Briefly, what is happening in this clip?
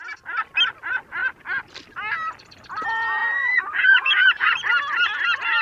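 A flock of birds calling.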